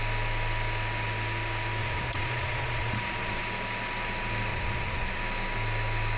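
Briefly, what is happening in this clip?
Creality Ender-3 V2 3D printer auto-homing with a BLTouch probe: its stepper motors hum in spells as the axes move, over the steady noise of its cooling fans and a thin steady whine. A few sharp clicks come from the BLTouch probe pin.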